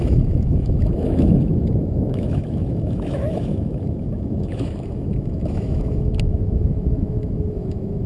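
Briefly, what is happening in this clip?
Water splashing and lapping at a float tube.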